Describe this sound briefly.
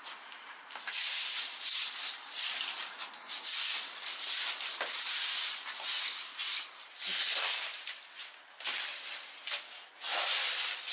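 A plastic-bristled broom sweeping dry leaves across paving stones in repeated scratchy strokes.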